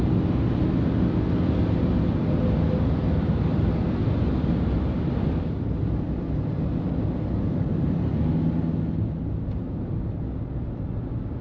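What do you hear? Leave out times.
Heavy diesel trucks running on the road: a steady low rumble with engine tones that shift in pitch as they pull and pass.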